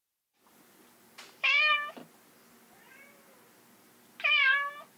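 A cat meowing: two clear meows about three seconds apart, with a faint short mew between them.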